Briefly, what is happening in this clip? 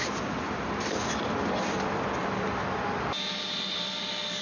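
Redwood frame pieces handled on a workbench, rubbing and sliding with several sharp wooden knocks, as a mitered side piece is test-fitted against the slatted mat. Before and after this handling there is only a steady workshop hum with a faint high whine.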